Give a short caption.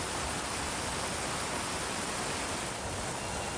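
Muddy floodwater rushing down a slope and across a road in a heavy downpour: a steady rush of water and rain.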